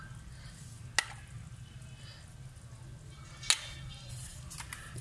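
A spoon spreading sauce on a ceramic plate, with two sharp clicks of the spoon against the plate, the second louder, over a low steady hum.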